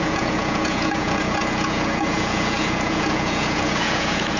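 Car engine idling steadily, heard at the tailpipe while a thin stream of floodwater drains out of the exhaust, with scattered short ticks over the hum. The engine is running fine after the car stood in floodwater.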